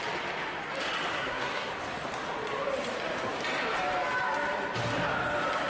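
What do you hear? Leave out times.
Ice hockey game sounds in a rink.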